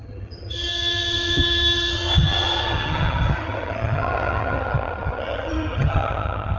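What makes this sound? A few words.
buzzer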